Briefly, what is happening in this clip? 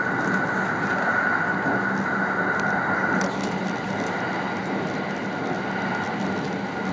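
Electric train running at speed, heard from the cab.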